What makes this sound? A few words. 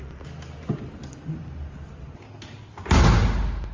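refrigerator door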